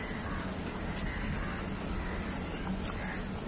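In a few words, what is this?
bird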